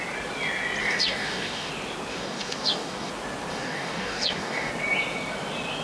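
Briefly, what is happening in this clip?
Chickadee calling.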